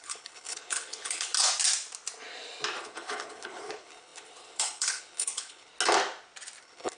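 Clear sticky tape (sellotape) being pulled off the roll and torn, in short crackly strips, with small clicks and taps of handling on a worktop between them; the loudest pulls come about one and a half seconds in and about five and a half seconds in.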